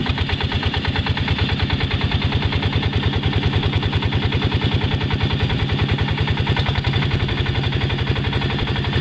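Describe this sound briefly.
Long-tail boat's engine running steadily under way, a loud, rapid, even beat of exhaust pulses.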